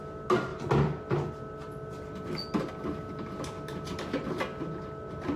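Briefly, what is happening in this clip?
Jars, bottles and plastic bins knocking and clattering as they are taken off a refrigerator's door shelves.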